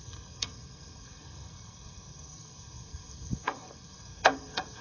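Steady high-pitched insect chirring, with a few sharp clicks and knocks near the end, the loudest about four and a half seconds in.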